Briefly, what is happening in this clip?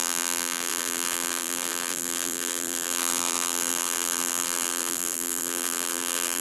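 Handheld gas torch burning with a steady hiss, its flame heating a copper plate and tube for soft soldering.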